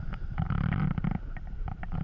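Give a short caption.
Sliding down a groomed snow run: a steady rumble and scrape of edges over packed snow, with wind on the microphone.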